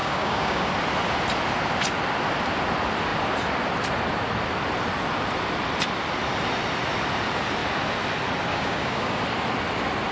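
Steady roar of road traffic from an elevated expressway, with a few faint ticks and a low hum coming in near the end.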